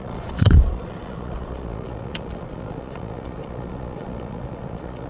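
Steady low cabin rumble of a Mercedes E500 (W211) V8 sedan driving, engine and road noise heard from inside the car, with one short thump just under half a second in.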